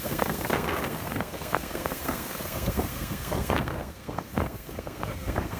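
Wind buffeting the microphone in heavy, uneven gusts over the steady hiss of a pressure washer spraying foam through a foam cannon. The hiss thins out about three and a half seconds in.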